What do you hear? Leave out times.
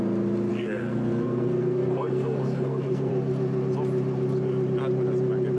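Goggomobil's air-cooled two-stroke twin engine heard from inside the small car.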